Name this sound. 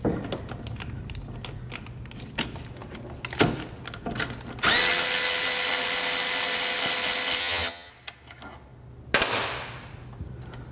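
power tool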